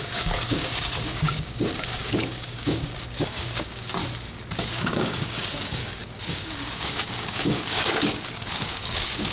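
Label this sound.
water tap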